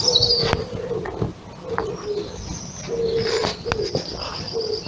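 A dove cooing in low, repeated hoots, with faint higher bird chirps. Two sharp clicks come through loudest, one just under a second in and one about four seconds in.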